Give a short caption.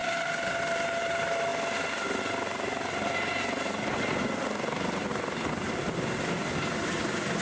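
Eurocopter AS365 Dauphin air ambulance helicopter running at flying power as it lifts off and climbs away overhead: loud, steady turbine whine and rotor noise.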